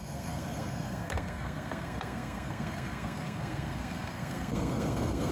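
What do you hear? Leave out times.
Bacon sizzling in a non-stick pan on a camping gas burner, with a few sharp clicks of a utensil against the pan.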